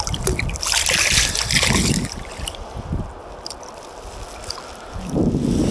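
A hooked grayling splashing and thrashing at the surface right beside an inflatable canoe as it is brought to hand, with water sloshing; the biggest splash comes about half a second in and lasts over a second.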